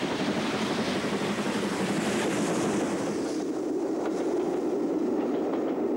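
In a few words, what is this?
steam train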